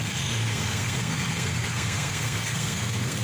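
A steady low mechanical hum, like an engine running.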